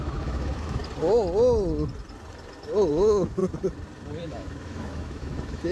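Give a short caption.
Motorcycle engine running steadily at low speed, heard from on the bike while it rides over a rough dirt track.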